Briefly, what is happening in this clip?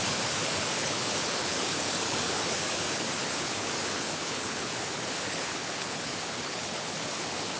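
Stream water rushing over a rocky cascade close by.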